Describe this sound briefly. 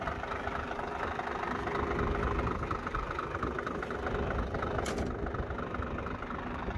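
Scania P124 420 truck's diesel engine idling steadily.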